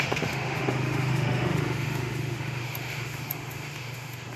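An engine hum, steady at first and then slowly fading away.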